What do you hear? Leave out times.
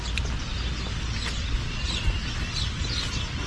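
Many small birds chirping continuously, short quick calls overlapping one another, over a steady low rumble.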